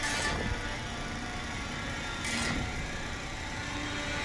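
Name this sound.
noise soundscape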